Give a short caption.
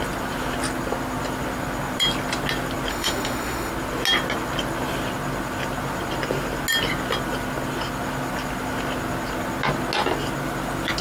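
Close-miked eating by hand: scattered sharp clicks and taps, about a dozen, as food is picked up from a wooden board and eaten, with faint mouth sounds, over a steady low hum.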